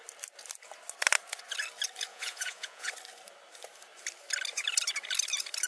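Paper backing crackling and rustling as it is handled and peeled from double-sided tape on a PVC clock frame, with small clicks from the frame being pressed into place and one sharp tap about a second in.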